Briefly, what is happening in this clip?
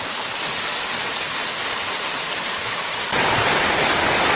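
Mountain stream rushing over rocks: a steady hiss of running water.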